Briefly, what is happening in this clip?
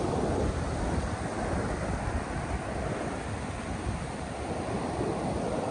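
Ocean surf washing onto a sandy beach, with wind buffeting the microphone in a low, uneven rumble.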